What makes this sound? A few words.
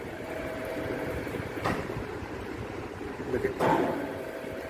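testing machine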